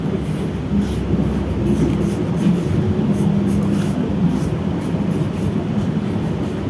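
Soft scratching of a thin paintbrush laying gouache onto paper in short, light strokes, with faint ticks here and there over a low steady hum.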